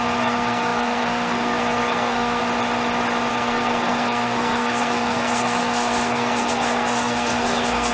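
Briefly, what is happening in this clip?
Steady electrical hum, several even tones over a faint hiss.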